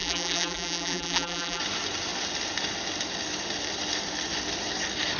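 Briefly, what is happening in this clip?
Water boiling in a stainless steel pot on a gas stove: a steady bubbling hiss, with a couple of faint ticks.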